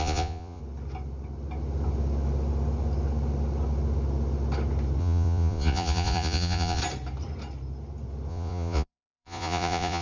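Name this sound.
hydraulic breaker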